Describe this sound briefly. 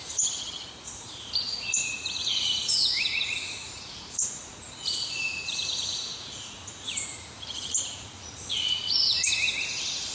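Songbirds singing, with repeated falling whistled phrases and chirps, over a faint steady hiss.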